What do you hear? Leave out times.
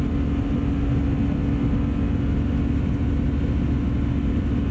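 Airbus A319 jet engines at climb power, heard inside the cabin: a loud, steady drone with a deep rumble and a constant low hum.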